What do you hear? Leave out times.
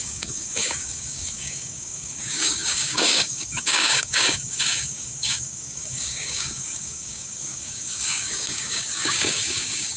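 Small wood cooking fire crackling, with scattered sharp pops, a few of them louder, and a soft rushing hiss that swells and fades several times.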